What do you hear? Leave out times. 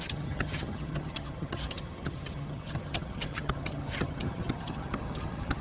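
A football being juggled on foot.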